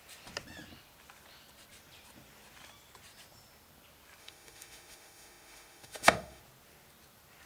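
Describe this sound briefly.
Metal brushcutter and pruner-attachment parts clicking and knocking as they are handled and set down on a glass-topped table, a handful of sharp knocks spread through, with birds chirping faintly in between.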